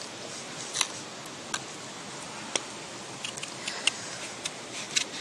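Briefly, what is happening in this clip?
Knife cutting and coring an apple on a wooden board: small, irregular clicks and crisp snaps, about ten in all, over a low steady hiss.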